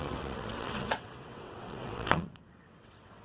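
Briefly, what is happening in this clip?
Knocks and handling noise from a phone camera being carried, over a steady background hiss.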